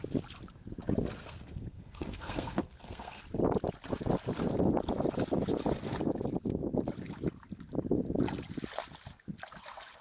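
Bare feet sloshing and squelching through shallow muddy water, churning up the mud, in irregular splashes that come thickest from about three and a half seconds in until near the end.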